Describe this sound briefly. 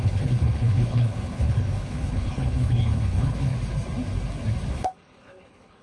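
Low road and engine rumble heard from inside a moving car's cabin, loud and steady.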